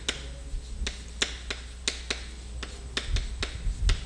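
Chalk tapping on a blackboard as Korean characters are written stroke by stroke: a run of sharp, irregular clicks, about three a second.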